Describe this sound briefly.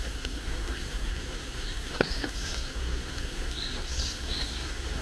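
Rain falling steadily, with a few sharp louder drops hitting.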